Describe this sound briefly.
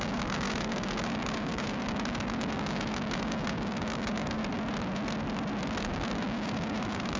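Steady wind rush and road rumble on a sport camera's microphone riding on a road bike at speed, with a constant low hum underneath.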